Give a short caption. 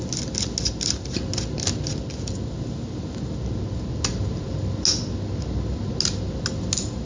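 Scattered small clicks and taps of a screwdriver and fingers on a laptop motherboard as the mini Wi-Fi card's screw and antenna connectors are undone and the card is lifted out, over a steady low hum.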